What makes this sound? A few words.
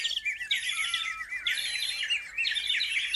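birds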